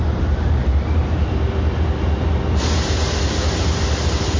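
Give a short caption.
Hyster reach stacker's diesel engine running with a deep steady rumble, with a faint rising whine and a steady hum from its hydraulics.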